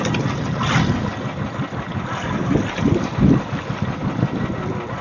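Wind buffeting the microphone, with sea water splashing and lapping against a small outrigger fishing boat in choppy water.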